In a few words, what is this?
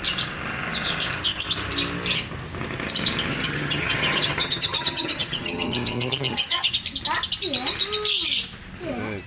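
lovebird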